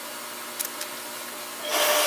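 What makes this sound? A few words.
steam iron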